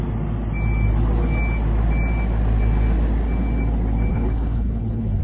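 Yanmar VIO80 excavator's diesel engine running steadily while its travel alarm gives six short, high-pitched beeps at an even pace as the machine tracks, stopping about four seconds in.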